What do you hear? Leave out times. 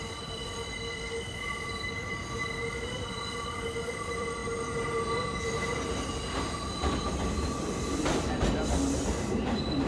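New York City Subway train screeching its wheels in a steady, high squeal made of several tones as it takes a curve on elevated track.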